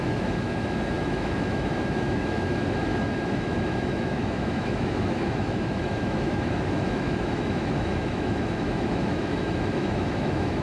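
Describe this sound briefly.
Steady in-flight cabin roar of an Airbus A320-232 heard from a window seat beside the wing engine: the IAE V2500 turbofans and rushing airflow, with a faint steady high whine over the top.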